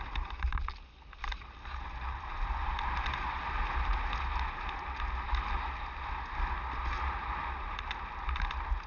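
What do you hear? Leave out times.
Mountain bike rolling fast down a gravel and dirt downhill trail, heard from a camera on the rider.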